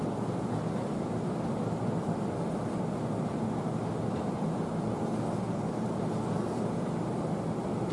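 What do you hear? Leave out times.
Steady low rumble of an E257 series trainset hauled by an EF81 electric locomotive, rolling slowly away over the station tracks.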